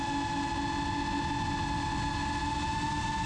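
GEPRC Mark 5 FPV quadcopter's brushless motors and propellers whining at a steady high pitch in flight, over a rush of wind, as the quad holds an even throttle.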